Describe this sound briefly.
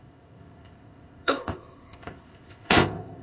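Microwave oven door clicking and knocking.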